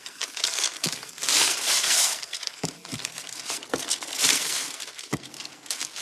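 Wrapping paper being torn and crumpled off a cardboard box in several rustling rips, with a few light knocks as the box is handled.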